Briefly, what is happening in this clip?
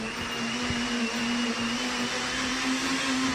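Mondial countertop blender running steadily as it blends a thick banana, oat and nut batter.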